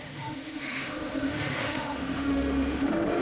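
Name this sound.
water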